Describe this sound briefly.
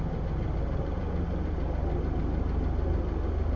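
A vehicle engine idling steadily: a low, even hum, with a few faint clicks.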